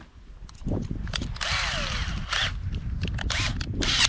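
Power drill driving roofing screws through a metal roof's ridge cap into the wooden batten beneath. It runs in several short bursts; in the longest, about two seconds in, the motor pitch slides up and down. A steady low rumble sits underneath.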